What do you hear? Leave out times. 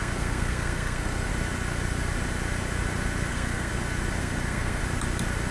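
Steady low hiss and hum of room tone.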